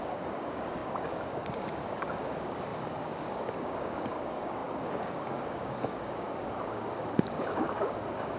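River water flowing and lapping right at a camera held at the waterline, a steady rushing, with a few sharper ticks and splashes near the end.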